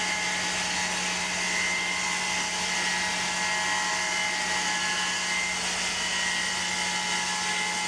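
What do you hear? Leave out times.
Baker 3650E band sawmill with a 50 HP motor running steadily while its band blade saws lengthwise through a log, with a constant low hum and a whining tone.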